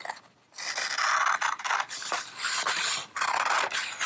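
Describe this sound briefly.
Scissors cutting a folded sheet of paper along the crease: a quick series of crisp snips with paper rustle.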